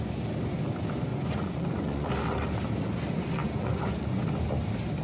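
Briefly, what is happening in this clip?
A steady low rumble of a running vehicle or machine engine, with scattered faint clicks and knocks.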